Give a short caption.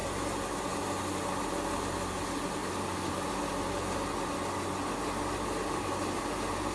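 Wheat thresher running steadily while wheat is fed into it.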